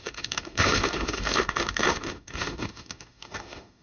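A 1991 Score baseball card pack's wrapper being torn open by hand: a loud burst of tearing and crinkling about a second in, then smaller crinkles that die away.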